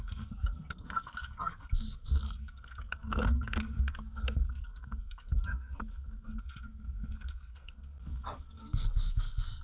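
Muffled underwater noise from a diver swimming through a flooded mine passage: low rumbling water movement with scattered clicks and knocks, swelling louder about three seconds in and again near the end, over a faint steady high tone.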